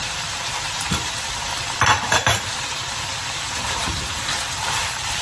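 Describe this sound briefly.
Pork and raw chicken pieces frying in a wok, a steady sizzle with the sound of a spatula stirring and scraping.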